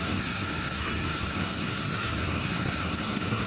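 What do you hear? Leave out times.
Motorcycle engine running at road speed under steady, heavy wind and road noise.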